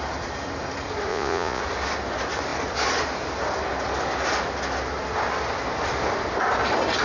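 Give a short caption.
Norfolk Southern freight train cars rolling past, a steady rumble of steel wheels on rail.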